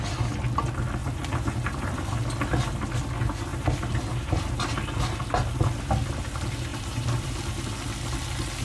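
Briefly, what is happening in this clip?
Red curry paste sizzling as it fries in oil in a nonstick wok, stirred and scraped with a wooden spatula.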